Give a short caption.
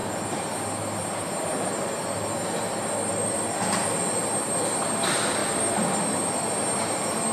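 Rail-guided factory transfer carriage carrying a car body along floor tracks, running steadily with a high whine and a few sharp clicks and squeals.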